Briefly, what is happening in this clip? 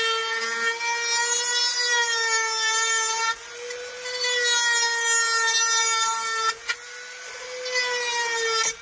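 Corded rotary tool whining steadily as it grinds down the battery-slot rails of a Powerworks 60V chainsaw so a Greenworks battery will fit, its pitch sagging a little as it bites.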